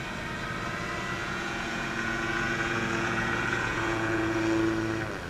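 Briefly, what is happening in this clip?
Engine of a weight-shift microlight trike flying past.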